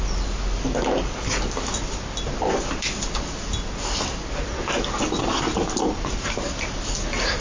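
Two dogs at play, a Siberian Husky puppy and a Springador, making short grunts and whines, with scattered clicks among them.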